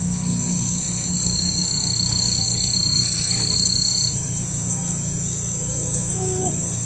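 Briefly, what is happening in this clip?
Insects chirring steadily in lakeside vegetation, a continuous high pulsing drone.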